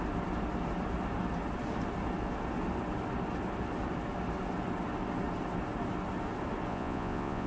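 Steady low rumbling background noise with a few faint steady hum tones, unchanging throughout.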